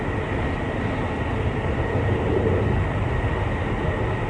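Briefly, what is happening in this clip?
Antonov An-124's four D-18T turbofans heard from the ground as the freighter cruises at altitude: a steady low rumble with a faint high tone.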